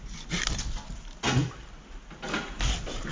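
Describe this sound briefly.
Tree climber working up a eucalyptus trunk: irregular knocks and scrapes of boots, gloves and gear against the bark, with climbing hardware jangling, over a low rumble on the helmet microphone.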